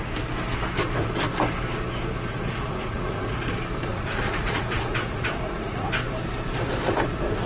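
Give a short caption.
Kitchen knife slicing a red onion on a plastic cutting board.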